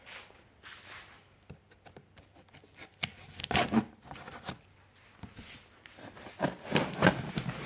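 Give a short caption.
Cardboard shipping box being opened and unpacked by hand: cardboard and packing scraping, tearing and rustling in irregular bursts, with occasional knocks.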